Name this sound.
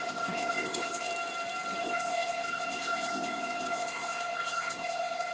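warning siren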